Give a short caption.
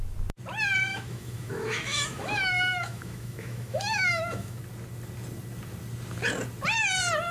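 Domestic cats meowing, call after call. In the first part the meows are loud and rough over a low rumble.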